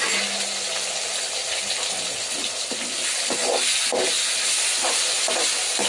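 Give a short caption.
Onion and garlic masala sizzling in a metal karahi as chopped tomatoes and green chillies go in.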